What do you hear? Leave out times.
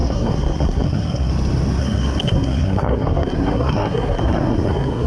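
Steady wind buffeting the microphone over the low rumble of a vehicle driving along a road.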